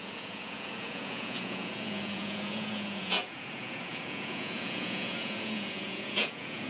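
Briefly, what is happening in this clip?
Diesel engine of a heavily loaded truck running steadily as it creeps along a narrow sunken dirt track.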